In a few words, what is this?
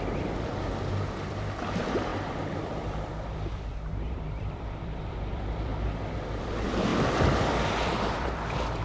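waves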